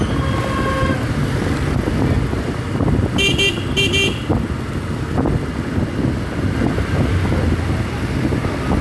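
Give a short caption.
Motorcycle riding along a city street, its engine and road noise running steadily, with traffic horns beeping in short repeated toots a couple of times.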